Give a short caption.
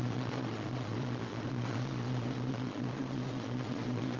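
Outboard motorboats running by, with the wash of their wake and wind on the microphone.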